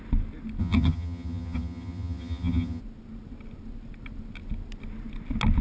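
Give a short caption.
Mountain bike ridden down a wet, slippery peat trail, heard from a helmet camera: tyres rumbling over the rough mud with frequent knocks and rattles from the bike.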